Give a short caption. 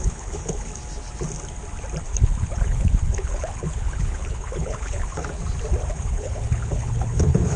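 Water lapping and trickling along the hull of a small wooden sailing skiff under way in light wind.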